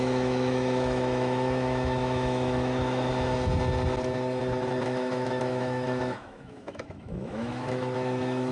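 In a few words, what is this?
leaf blower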